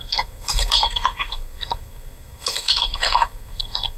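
Computer keyboard being typed, faintly: two short runs of quick keystrokes, about a second in and again about three seconds in, with a few scattered keystrokes near the end.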